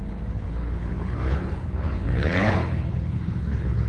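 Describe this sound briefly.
Honda CRF250R motocross bike's four-stroke single-cylinder engine revving up and down as it is ridden around the track, several throttle surges rising and falling in pitch.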